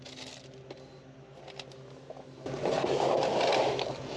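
A faint steady hum, then about two and a half seconds in loud, irregular rustling and scraping from handling close to the microphone, with many small clicks.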